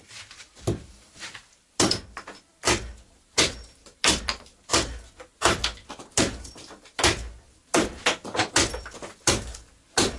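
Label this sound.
hammer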